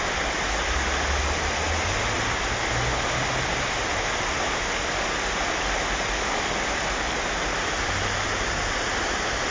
fountain in Parc Ed Klein
(Olympus LS5, Primo EM172)
Luxemburg City, Luxembourg, 4 July 2014